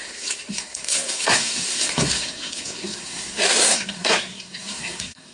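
A wire whisk stirring water in a plastic tub: faint swishing and splashing, with one louder swish a little before four seconds in.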